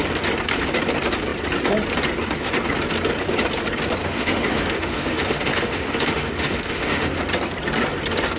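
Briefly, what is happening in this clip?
Mahjong tiles clicking and clacking as players draw, arrange and discard them on an automatic mahjong table: a steady run of light clicks.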